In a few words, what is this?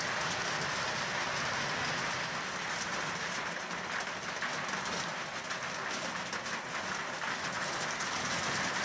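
rain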